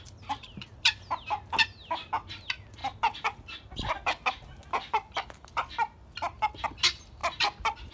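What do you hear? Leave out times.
Chickens clucking and calling with many short, sharp notes in an uneven run.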